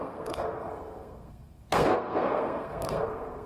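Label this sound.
revolver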